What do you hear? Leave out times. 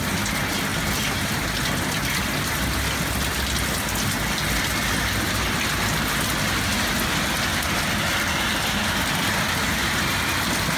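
Heavy rain splashing on a flat wet surface, with many sharp individual drop impacts.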